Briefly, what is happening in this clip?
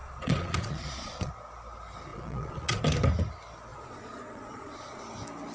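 A drawer being slid open and handled.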